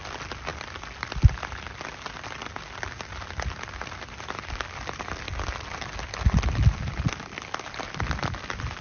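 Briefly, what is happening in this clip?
Steady rain falling and pattering, full of tiny drop ticks.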